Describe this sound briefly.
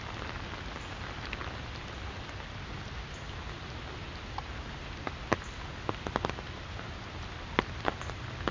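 Steady rain falling, with heavy drops tapping sharply on an umbrella overhead.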